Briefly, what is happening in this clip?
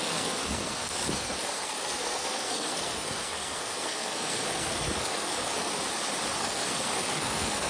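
Muddy water rushing through a breach in a beaver dam and down a ditch, a steady rushing noise.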